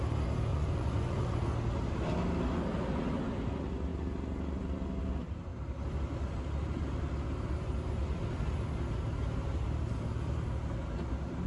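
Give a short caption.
Truck engines: first a truck's engine running, its pitch rising and falling with a few short breaks, as in gear shifts.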